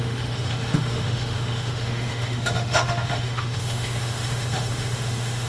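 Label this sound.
hum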